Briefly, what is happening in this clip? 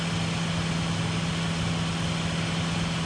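Piper PA-28's single piston engine and propeller droning steadily in flight, heard from inside the cabin.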